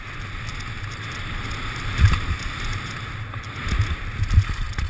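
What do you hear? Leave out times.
Mountain bike descending a dirt and gravel trail at speed: tyres rumbling and crunching over the ground.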